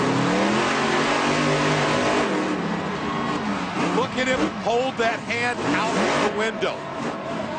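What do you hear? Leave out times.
Maximum Destruction monster truck's supercharged V8 engine revving hard, its pitch sweeping up and down again and again through a freestyle run.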